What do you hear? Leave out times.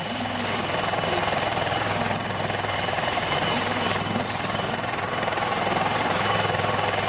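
HAL Dhruv twin-engine helicopter running with its main rotor turning, a steady deep rotor beat under a high turbine whine. It lifts off into a low hover.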